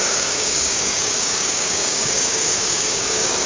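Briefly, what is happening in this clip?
Steady, even hiss of a running plastic injection moulding machine and workshop machinery, with no breaks or strokes.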